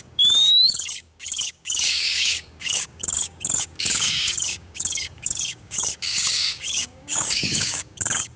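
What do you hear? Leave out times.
Oriental magpie-robins calling, male and female in breeding condition.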